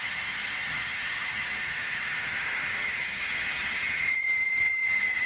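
CNC milling machine chamfering the top of a hole in an acrylic block, under a steady hiss of air blast from the nozzle. About four seconds in the sound grows louder and a clear whine comes in, falling slightly in pitch.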